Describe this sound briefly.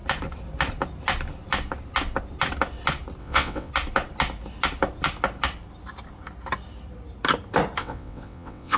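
Hand screwdriver turning a screw into a plastic doorbell mounting plate.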